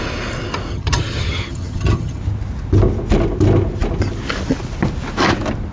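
Steel combination wrenches clinking and knocking as a second wrench is fitted onto the first at a diesel generator's oil drain plug. Scattered clicks run through, with two duller knocks about three and three and a half seconds in.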